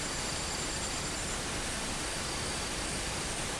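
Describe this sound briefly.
Steady, even hiss of pink/white noise from a relaxation sound track, unchanging throughout.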